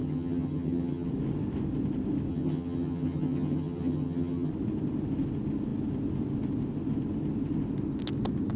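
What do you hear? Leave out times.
Boeing 777-300ER's GE90-115B engines heard from the cabin, spooling up to takeoff thrust.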